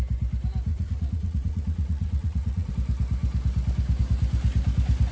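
Royal Enfield Meteor 350's single-cylinder engine idling through a Red Rooster Polestar Pro stainless-steel aftermarket silencer: a steady, even beat of about eight exhaust pulses a second.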